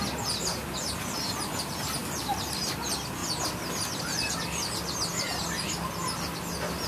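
Many birds chirping together, a dense and continuous run of short, high, falling chirps, several each second.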